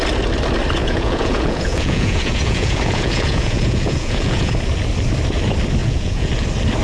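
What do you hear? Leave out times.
Mountain bike riding fast down a dirt trail: wind rushing over the microphone as a steady low rumble, with tyre noise and frequent knocks and rattles of the bike over rough ground.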